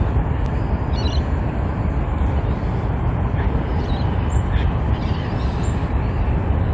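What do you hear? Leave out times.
Several faint, short high calls from black swans swimming close.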